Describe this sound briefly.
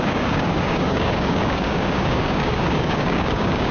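Unlimited hydroplane's Lycoming T55 turbine engine running at racing speed, heard onboard as a steady, loud, dense rush.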